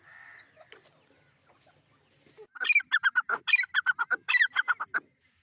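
Grey francolin calling. About two and a half seconds in comes a loud, fast run of sharp, high notes in repeated phrases, lasting about two and a half seconds.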